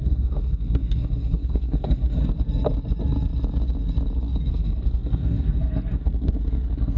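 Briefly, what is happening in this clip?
Wind rumbling on the microphone of a bike-mounted camera as a road bike rolls along, with faint voices underneath.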